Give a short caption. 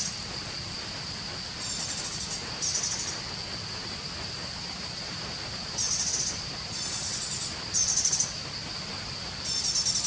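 Forest insects.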